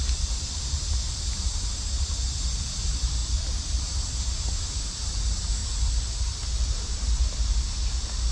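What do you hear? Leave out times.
Steady, high-pitched insect chorus in the trees, over a constant low rumble on the microphone.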